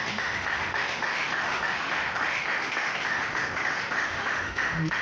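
Audience applauding, many hands clapping densely, easing off near the end.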